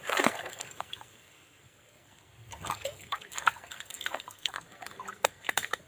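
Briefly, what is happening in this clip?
Shallow stream water sloshing and splashing in short irregular bursts as a hand reaches and gropes in it, with quiet gaps in between.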